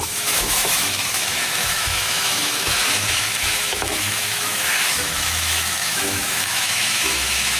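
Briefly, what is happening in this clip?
Food frying and sizzling in a pan while being stirred.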